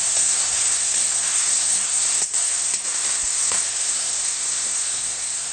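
Potatoes in masala paste sizzling in a metal kadhai, with a steady high hiss, while a metal spatula stirs them, clicking and scraping against the pan several times. The masala is being roasted (bhuna) until fragrant.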